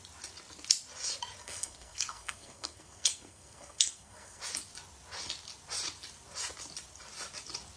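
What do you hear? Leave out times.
A person chewing and biting food from a plate of fried eggs and green-pepper stir-fried wheat gluten.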